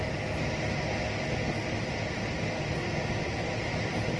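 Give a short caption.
Tug boat's diesel engine running steadily under way, a loud continuous rumble mixed with rushing water and wind.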